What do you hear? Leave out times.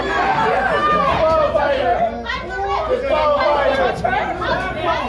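Crowd of fans talking and shouting over one another, many overlapping voices with no single speaker standing out.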